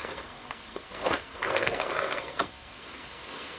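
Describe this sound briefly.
HO-scale model locomotive running.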